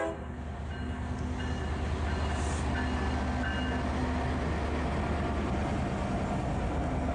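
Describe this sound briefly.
KCS diesel freight locomotive sounding its multi-chime air horn in a series of blasts.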